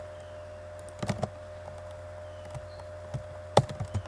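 Computer keyboard keys clicking in short, irregular runs of typing, with the loudest keystroke near the end, over a steady low electrical hum.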